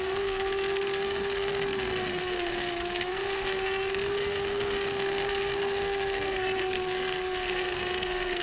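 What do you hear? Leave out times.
FPV multirotor racing drone's electric motors and propellers whining steadily in flight.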